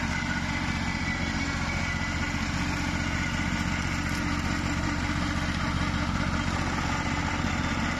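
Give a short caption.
Engine of a small home-built ride-on tractor running steadily while its front-mounted cutter mows through brush.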